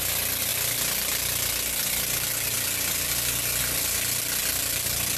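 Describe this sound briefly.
Engine of an outrigger pump boat running steadily under way, with a constant hiss and splash of water from the spray thrown up along the outrigger floats.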